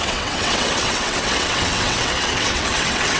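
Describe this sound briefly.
Loaded wire shopping cart being pushed across pavement, its metal basket rattling and its wheels clattering with many small knocks.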